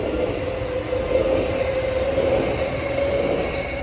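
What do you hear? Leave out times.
SL commuter electric multiple unit (X60) running past on the tracks: a steady rumble of wheels on rail, with a whine that rises slowly in pitch throughout.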